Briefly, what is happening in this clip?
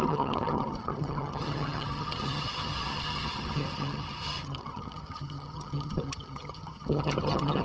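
Scuba diver breathing through a regulator underwater: a soft hissing inhale.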